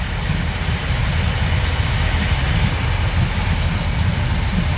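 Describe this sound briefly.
A MerCruiser boat engine being cold-started.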